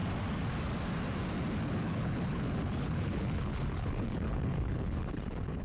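ULA rocket's engines and solid rocket boosters firing at liftoff, heard from very close: loud, steady exhaust noise spread evenly from deep bass up through high hiss.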